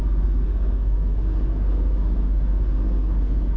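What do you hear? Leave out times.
Steady rumble and road noise of a car being driven at speed.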